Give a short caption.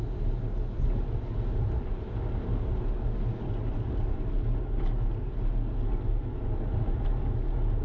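Steady low rumble of wind buffeting a bicycle-mounted GoPro's microphone while riding, with a few faint clicks.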